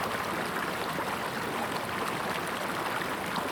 種瓜坑溪, 成功里, Puli Township - Brook
Brook
Zoom H2n MS+XY